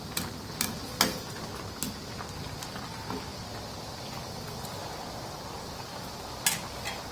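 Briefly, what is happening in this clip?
Bananas boiling in sugared liquid in a stainless-steel wok, bubbling steadily.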